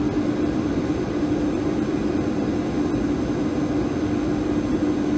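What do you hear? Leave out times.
Boeing 737-800 cabin noise on descent toward landing, heard inside the cabin beside the wing-mounted CFM56 engine: a steady rush of airflow with an even droning hum from the engines.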